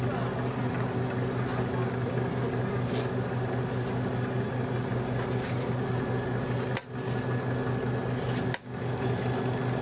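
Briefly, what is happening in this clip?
A steady low mechanical hum, like a running motor.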